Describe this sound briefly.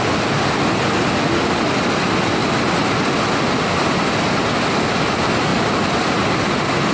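Swift mountain river running over rapids: a steady, unbroken rush of white water.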